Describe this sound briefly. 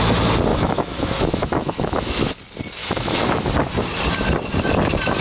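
Ride in an auto-rickshaw.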